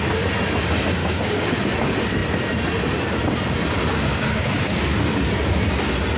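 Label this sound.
freight train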